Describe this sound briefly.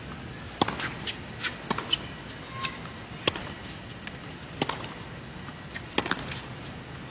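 Tennis rally on a hard court.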